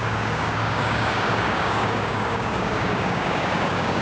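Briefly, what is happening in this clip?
Road traffic: vehicles passing one after another, their tyre noise swelling and fading several times over a steady low engine hum.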